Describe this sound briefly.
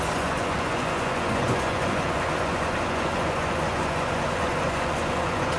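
A vehicle engine running steadily.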